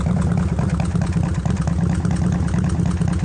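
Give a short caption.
S&S 131 cubic-inch stroker V-twin with S&S 625 cams in a 2003 Harley-Davidson Road Glide, idling steadily with a fast, even pulse and no revving.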